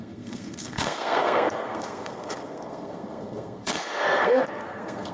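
Three gunshots, the first about a second in, then two more close together near the end, with steel targets ringing after the hits.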